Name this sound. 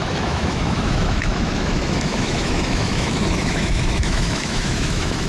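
footsteps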